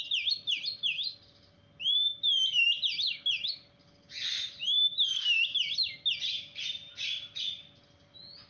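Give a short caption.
Oriental magpie-robin (kacer) singing.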